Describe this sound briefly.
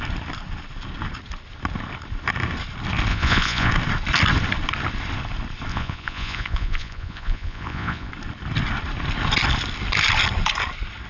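Skis sliding and hissing through soft snow on a tree run, with a steady rumble of air on the head-mounted camera's microphone. Several loud swishes and scrapes of snowy conifer branches brushing across the camera.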